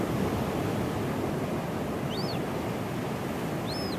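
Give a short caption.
Surf breaking steadily on rocks, with a juvenile gull's short, high, thin begging cries.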